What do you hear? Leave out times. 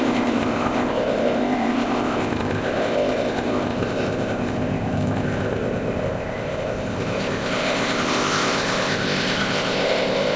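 BMW E30 race car's straight-six engine heard from inside the stripped cabin at full racing pace. It revs up and drops back several times as the car accelerates down the straights and slows for corners, with rushing wind and tyre noise mixed in.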